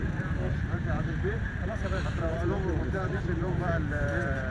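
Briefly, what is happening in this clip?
Several men's voices talking at once, indistinct, over a steady low rumble.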